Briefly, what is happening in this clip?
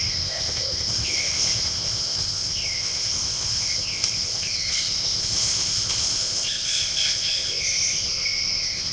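Forest ambience: a steady, high-pitched insect drone.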